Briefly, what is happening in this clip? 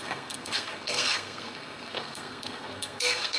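Flat metal spatula scraping and clinking against a kadai as cooked mixed vegetables are stirred, in irregular strokes.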